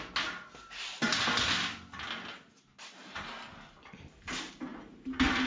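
Shuffling and handling noises, a run of short scraping rustles one after another. Near the end, a knock on the welded steel hatch lid leaves a low ring.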